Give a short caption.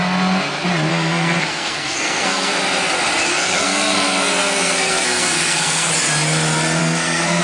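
Classic Lada Zhiguli saloon rally car's four-cylinder engine worked hard through a bend.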